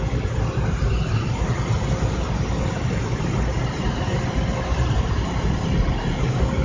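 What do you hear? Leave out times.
Steady low rumble of a car idling and creeping forward into an automatic soft-touch car wash bay, heard from inside the cabin.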